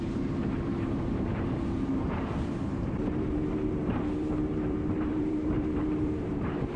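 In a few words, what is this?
motorboat engine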